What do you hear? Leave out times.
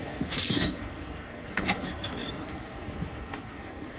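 Scattered metallic clicks and clinks of tools and bolts at a van's front brake caliper as its two caliper bolts are refitted.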